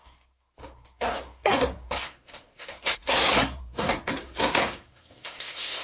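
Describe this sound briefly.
Abrasive cut-off saw (chop saw) cutting through steel bar.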